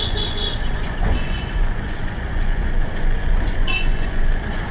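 A van's engine running and road noise, heard from inside the cabin as it moves slowly through traffic. A few short high beeps sound near the start and again about four seconds in.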